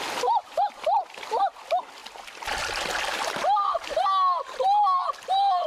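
Water splashing in a shallow stream as a boy thrashes about grabbing a fish by hand, with two bursts of splashing: one at the start and a longer one about two and a half seconds in. Throughout, a voice calls out in short, repeated, rising-and-falling syllables.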